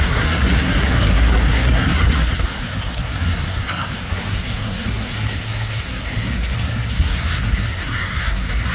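Water spilling over a small rock weir into a pond, with a low rumble that drops away about two seconds in. From about seven seconds in, ducks quack in a run of short repeated calls.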